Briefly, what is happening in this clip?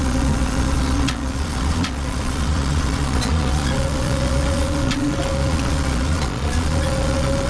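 Tow truck engine running steadily while its winch pulls an overturned pickup back onto its wheels.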